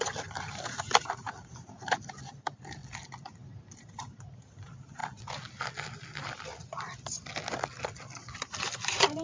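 Irregular crunching footsteps on a gravel and dirt path through dry grass, with voices starting up near the end.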